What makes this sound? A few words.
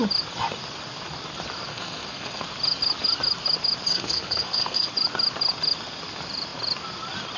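insect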